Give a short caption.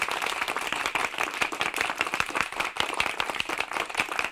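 A medium-sized group applauding loudly.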